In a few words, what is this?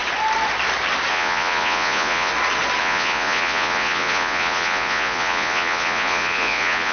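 audience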